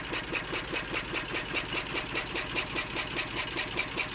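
Lister CS 6/1 single-cylinder diesel stationary engine running steadily at about 650 rpm with a slow, even beat of about five strokes a second, driving a 2.5 kVA generator on a mix of waste motor oil and red diesel.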